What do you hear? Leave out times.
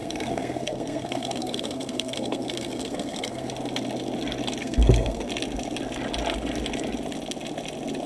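Steady muffled whirring of a small motor heard underwater.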